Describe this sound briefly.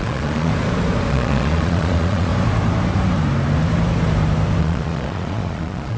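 Bugatti Veyron's quad-turbo W16 engine running at low speed as the car creeps along the street.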